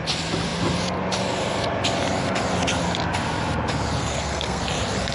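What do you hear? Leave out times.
Aerosol spray paint can fitted with a wide Big Shotty Ultra cap, hissing as it sprays thick strokes of paint onto a wall. The spray runs in long stretches with many brief breaks where the cap is let go.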